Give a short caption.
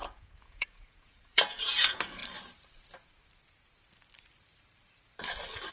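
Metal ladle scraping and knocking inside an aluminium soup pot as soup is ladled into a bowl.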